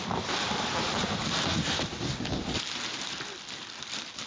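Large cardboard speaker carton being handled and a plastic-wrapped tower speaker in foam end caps slid out of it: cardboard scraping and rustling with knocks, the loudest a single thump just under two seconds in. The handling noise drops off after about three seconds.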